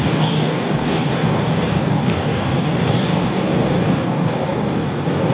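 Steady low rumble of background noise, with a few faint, short high chirps.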